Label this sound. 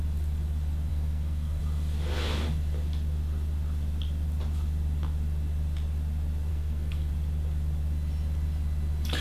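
hum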